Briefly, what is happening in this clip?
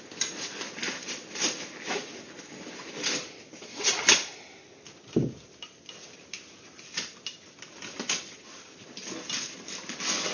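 Irregular clicks, knocks and clatter of plastic buckles, straps and small metal fittings being handled as a rebreather harness and backplate is taken apart.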